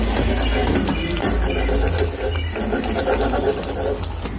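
Brinjal bajji being scooped out of hot frying oil: the oil crackles faintly, with a couple of sharp clicks, one about one and a half seconds in and another near the end.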